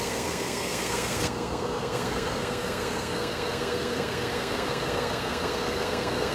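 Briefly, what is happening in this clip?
Truck-mounted water-well drilling rig running steadily, a constant engine drone with a steady whine.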